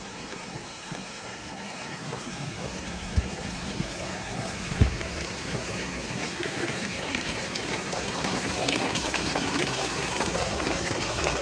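Steady rush of running water that grows louder in the second half, with faint voices in the background and a single knock about five seconds in.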